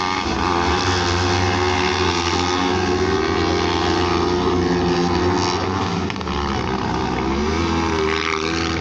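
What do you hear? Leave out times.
Racing buggy engines on a dirt autocross track, running hard with the pitch rising and falling as the drivers work the throttle through the corners.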